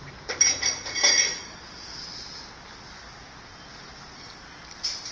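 A few sharp metallic clinks with a short ring, bunched together about half a second in, over a steady low background hum.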